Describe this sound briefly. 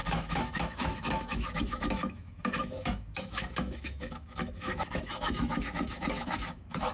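Wooden slotted spatula scraping rapidly back and forth across the bottom of a burnt pan with liquid in it, working the burnt-on black residue loose. The strokes pause briefly a few times.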